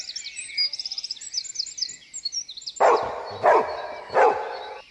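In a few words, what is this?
livestock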